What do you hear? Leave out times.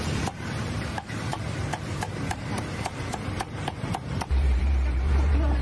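Deep-frying oil bubbling and sizzling in a large pot of frying pork.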